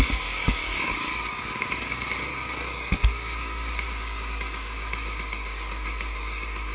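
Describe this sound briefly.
Dirt bike engines running and revving in bursts, with scattered knocks and clatter, over a steady low rumble.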